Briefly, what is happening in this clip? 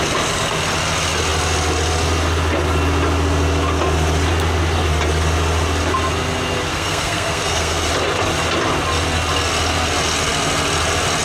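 Caterpillar 320C hydraulic excavator working: its diesel engine runs steadily under hydraulic load while the bucket digs into soil and brush.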